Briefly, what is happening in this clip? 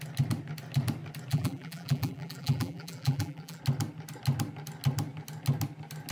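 Restored BUSM A1 leather sewing machine running steadily, its mechanism clattering in a fast, even rhythm of clicks over a steady low hum.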